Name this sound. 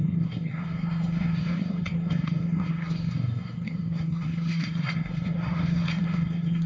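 water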